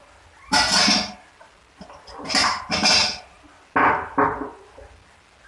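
Metal kitchenware being handled: three short scraping rasps, then two sharp metallic clanks about half a second apart.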